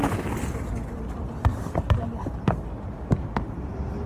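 A short run of sharp knocks at uneven intervals, about six in all, starting a little past the middle, the loudest about halfway through.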